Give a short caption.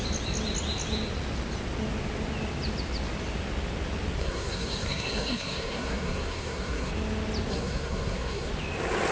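Small birds chirping briefly over quiet countryside ambience.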